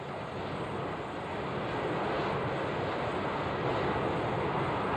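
Jet engine (gas turbine) running: a steady rushing noise that grows gradually louder.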